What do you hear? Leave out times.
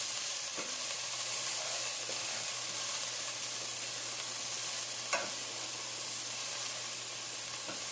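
Shallots and garlic sizzling in oil in a pot with a steady hiss, while a wooden spoon stirs and scrapes through them, knocking against the pot a few times.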